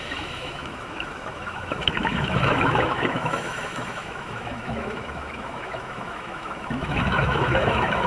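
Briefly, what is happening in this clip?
Scuba diver breathing through a regulator underwater.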